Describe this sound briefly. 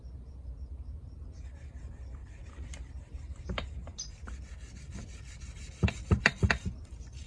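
Knocks and scrapes of a large chef's knife cutting meat from a raw camel head on a wooden cutting board, with a dozen or so sharp knocks.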